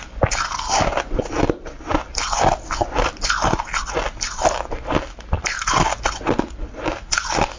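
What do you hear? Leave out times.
Close-miked biting and chewing of frosty ice blocks.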